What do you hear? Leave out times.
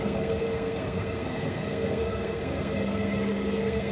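Engines of a taxiing Airbus A320-family jetliner running at taxi power.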